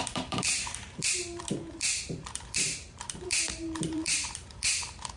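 Long-nosed utility lighter clicked over and over, about eight times at a steady pace, each trigger click followed by a short hiss; it fails to light the candle.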